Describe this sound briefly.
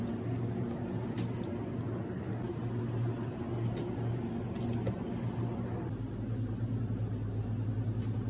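Supermarket ambience: the steady hum of refrigerated display cases and freezers.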